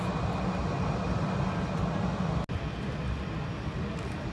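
Steady low rumble and hiss of outdoor airfield ambience, with a brief dropout about two seconds in where the recording cuts.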